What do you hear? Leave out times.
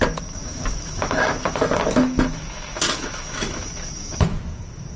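Fireworks shells bursting: about ten sharp bangs at irregular gaps.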